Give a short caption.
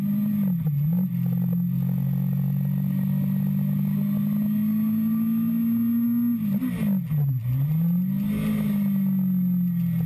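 A Kawasaki sport motorcycle engine recorded on board, running at steady moderate revs with its pitch rising and dipping under throttle and gear changes.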